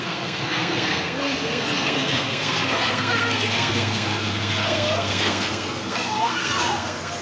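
A steady, loud mechanical drone, like an engine, with children's high voices calling and chattering over it.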